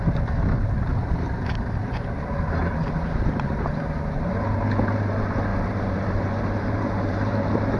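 Evinrude outboard motor running on a dive RIB, a steady engine note whose pitch steps down about halfway through as the throttle changes, with wind buffeting the microphone.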